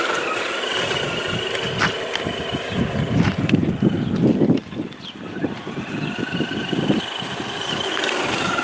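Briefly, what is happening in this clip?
HG P408 RC Humvee's electric motor and gears whining, the pitch rising and falling with the throttle as it drives over gravel, with uneven low rumbling throughout.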